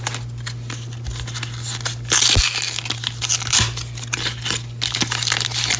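Foil booster-pack wrapper crinkling and tearing open, with two sharp louder rips about two and three and a half seconds in.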